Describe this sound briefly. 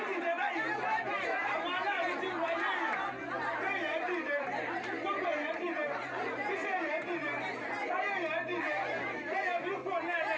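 A man's voice preaching or praying into a microphone, continuous and unbroken, with other voices talking underneath.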